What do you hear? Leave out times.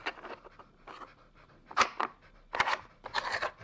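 A Samoyed panting, while the hard plastic sliders and cones of a dog puzzle board clack sharply and irregularly as they are handled.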